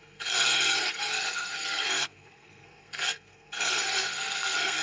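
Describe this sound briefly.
A drill press cuts into a steel part in two short bursts with a thin high squeal.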